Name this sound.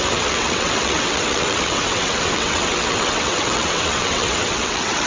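weir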